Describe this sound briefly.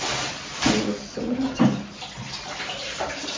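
Water running from a kitchen tap.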